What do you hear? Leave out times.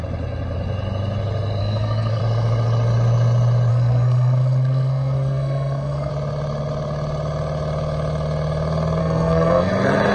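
Drag-race cars' engines running at the starting line, their pitch slowly climbing as the revs build.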